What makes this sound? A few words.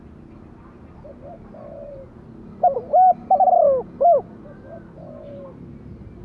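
spotted dove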